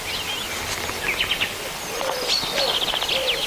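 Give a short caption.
Woodland birdsong.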